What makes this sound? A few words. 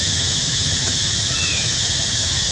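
outdoor ambience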